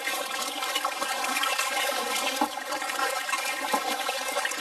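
Water rushing and splashing along the bow of a kayak that is being paddled forward at a steady pace.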